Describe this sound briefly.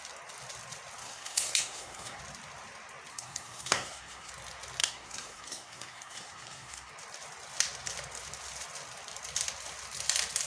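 Bubble wrap crinkling and crackling as hands pull and cut it away from a small box.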